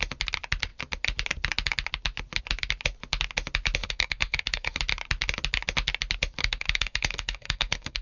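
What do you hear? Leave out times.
Continuous fast typing on a GAS67 mechanical keyboard modded for a poppy, clacky sound, with Akko CS White linear switches, doubleshot ABS keycaps, PE foam and a tape mod. It makes a dense run of sharp keystroke clacks with a few brief pauses.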